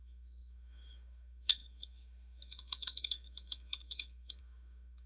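Typing on a computer keyboard: a single sharp click about one and a half seconds in, then a quick run of keystrokes lasting about two seconds.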